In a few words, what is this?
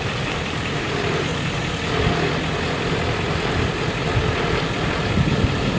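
diesel engine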